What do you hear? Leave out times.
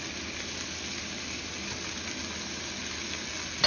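Chopped onions and raw chicken pieces sizzling in hot oil in a pot, a steady hiss with a few light taps.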